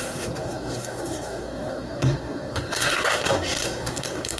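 Foil wrapper of a baseball card pack crinkling as it is handled by hand, after a single tap about two seconds in; the crackling grows busier toward the end.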